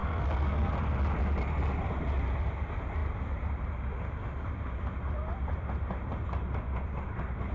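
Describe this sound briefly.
Freight train of covered hopper cars rolling past close by.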